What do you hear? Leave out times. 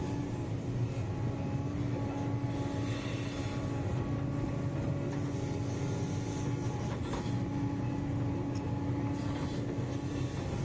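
Sumitomo 490 excavator's diesel engine working under load with a steady hydraulic whine, heard from the operator's seat, with a few scattered clunks as the bucket digs and dumps soil.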